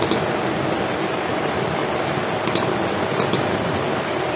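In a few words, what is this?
computer mouse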